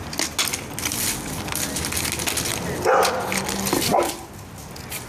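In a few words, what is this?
dog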